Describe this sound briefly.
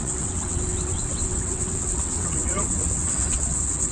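Insects trilling steadily in a high, fast-pulsing buzz, over a low rumble and a faint steady hum.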